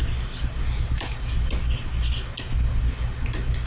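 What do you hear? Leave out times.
Stylus pen tapping and scratching on a tablet PC screen while handwriting, a scatter of faint, irregular clicks over a low steady hum.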